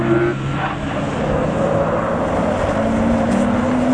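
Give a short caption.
Several road-going saloon cars racing on a short oval, their engines revving up and dropping away over and over as the cars accelerate down the straights and lift for the corners, with the sound of more than one car overlapping.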